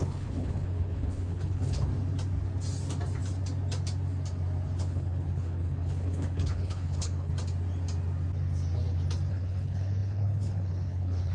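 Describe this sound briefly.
Komatsu PC3000 mining excavator running as it works, heard from inside the cab: a steady low drone.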